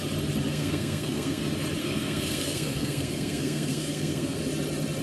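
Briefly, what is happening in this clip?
Sugarcane harvester and the tractor running alongside it as they cut and load cane, a steady diesel drone with a high whine.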